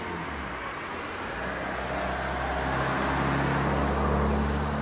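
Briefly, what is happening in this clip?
Cars passing on the street.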